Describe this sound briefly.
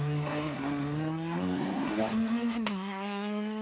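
Small hatchback rally car's engine at full stage pace.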